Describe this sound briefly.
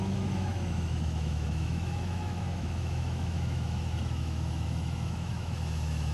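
Caterpillar D6R XL crawler bulldozer's diesel engine running steadily as the dozer works through loose soil.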